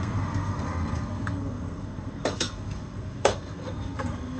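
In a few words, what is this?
vehicle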